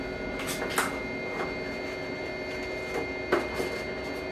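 Steady whirring hum of a portable power station's cooling fan, made of several held tones, with a few light clicks and a louder click near the end.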